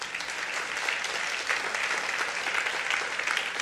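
Large banquet audience applauding in response to an announcement.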